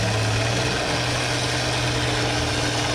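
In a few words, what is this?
truck engine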